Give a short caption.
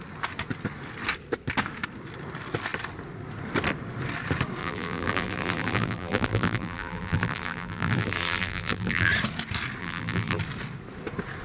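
Skateboard wheels rolling on concrete, broken by frequent sharp clacks and knocks of the board popping, hitting and landing.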